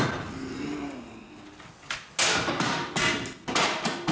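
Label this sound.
human voice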